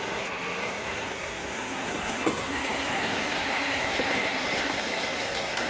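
Amphibious tour bus's gasoline engine running as it rolls slowly over a wooden-planked railway crossing, getting a little louder as it passes. Sharp clunks come about two seconds in and twice near the end as its wheels cross the rails.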